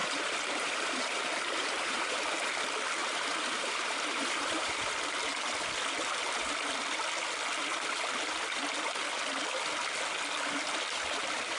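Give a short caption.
A small rain-swollen creek rushing over stone ledges and gravel: a steady rush of water, as the creek fills with runoff.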